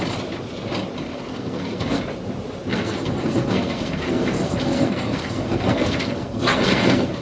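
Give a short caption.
Prussian steam locomotive rolling slowly along the track.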